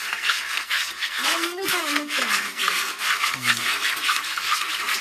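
Cat digging in a litter box, its paws raking through granular litter in a quick run of rasping scratches, several a second.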